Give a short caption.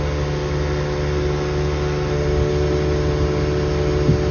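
Steady low hum of a car idling, heard from inside the cabin.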